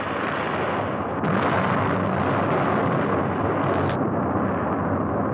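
An Atlas rocket booster exploding. A rushing noise builds, a sudden loud blast comes about one and a half seconds in, and a long, steady rumble follows.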